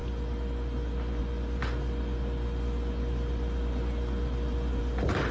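Steady low mechanical hum of a room, with a faint tap about one and a half seconds in and a short thump near the end.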